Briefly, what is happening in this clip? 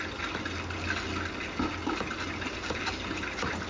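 Chef's knife chopping ginger on a plastic cutting board.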